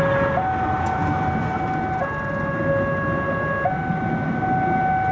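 Railway level-crossing warning alarm sounding a two-tone high-low signal, each tone held about one and a half seconds. Under it, the rumble of a passenger train passing the crossing in heavy rain.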